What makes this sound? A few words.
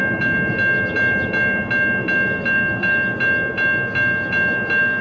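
crossing bell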